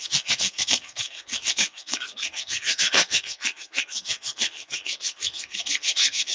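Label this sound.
scissors sharpening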